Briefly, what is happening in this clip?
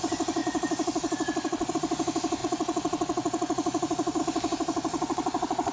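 Air compressor running steadily under the hiss of an air spray gun spraying a finish coat.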